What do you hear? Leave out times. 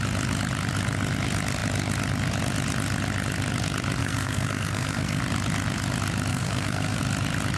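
Merlin V12 piston engines of Spitfire and P-51 Mustang warbirds idling on the ground with propellers turning, a steady deep rumble.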